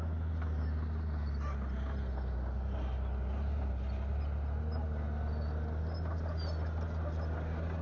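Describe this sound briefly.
Heavy diesel engine of earthmoving machinery running steadily at a constant pitch.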